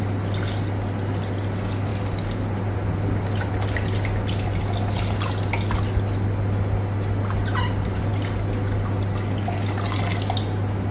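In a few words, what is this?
food washing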